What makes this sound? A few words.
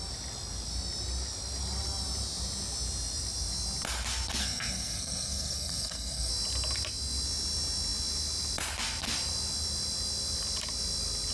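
air rifle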